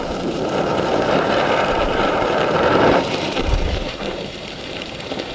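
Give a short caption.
Oxy-acetylene welding torch flame hissing steadily while it melts steel at the weld.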